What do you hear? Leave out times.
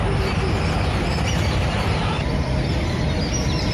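Many birds chirping with short, quick notes over a steady low outdoor background noise.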